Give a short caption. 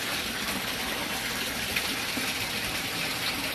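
Water pouring steadily out of a PVC drain pipe and splashing into an aquaponics sump tank. This is the gravity return from three grow beds.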